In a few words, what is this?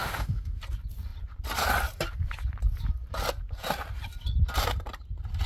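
scraping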